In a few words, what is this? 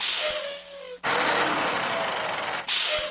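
toy truck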